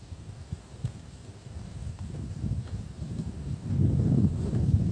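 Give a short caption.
Wind buffeting a phone's microphone outdoors.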